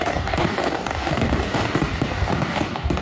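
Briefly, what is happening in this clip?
Aerial fireworks display: many shells bursting in rapid succession, a dense, continuous string of bangs and crackle with no let-up.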